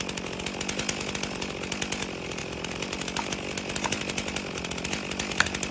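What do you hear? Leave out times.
Two-stroke chainsaw felling a dead spruce.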